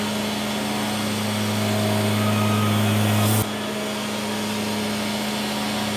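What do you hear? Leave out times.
Wood-Mizer portable bandsaw mill cutting through a cherry cant: a steady machine hum with the hiss of the blade in the wood.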